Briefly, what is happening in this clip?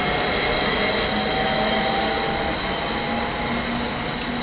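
Abellio Stadler FLIRT electric multiple unit pulling away, its traction drive giving a faint whine that rises slightly as it gathers speed, over a steady hiss of rain.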